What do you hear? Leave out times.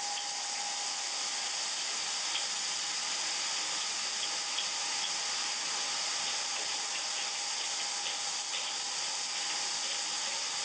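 Rotating konpeito pans running: steady motor and gear-drive noise with a steady whine, and the sugar grains tumbling inside as a dense hiss with fine rattling ticks.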